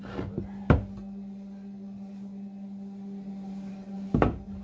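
Wooden boards knocking as they are handled and set down: two sharp knocks, about a second in and near the end, with lighter taps in between, over a steady low hum.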